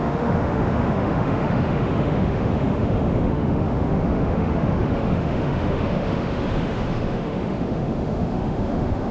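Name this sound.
ocean waves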